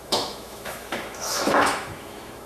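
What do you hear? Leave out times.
Handling noises on a tabletop: a few light clicks.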